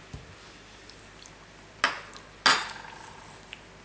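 A metal spoon clinking twice against a hard surface about two seconds in, the second clink ringing briefly. A soft low thump comes shortly after the start.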